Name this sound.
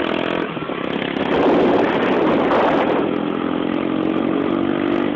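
motorcycle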